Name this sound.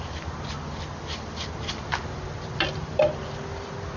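scratching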